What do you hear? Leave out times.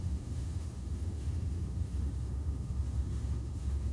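Gas burner of a hot-air balloon thermal inflator running steadily under its metal chimney: a low rumble with an even hiss as hot air fills a mylar model balloon.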